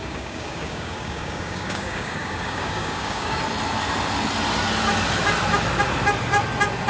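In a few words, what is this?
vehicle horn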